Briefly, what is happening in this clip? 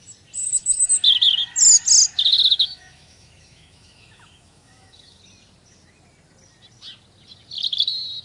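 Small songbirds singing.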